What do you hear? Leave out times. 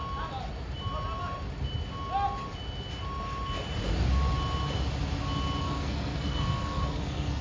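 Heavy truck's diesel engine running under load while it pulls a lowboy trailer carrying a crawler crane.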